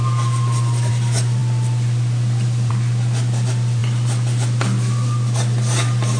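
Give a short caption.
Graphite pencil scratching across drawing paper in short repeated strokes as a figure is sketched, over a steady low hum.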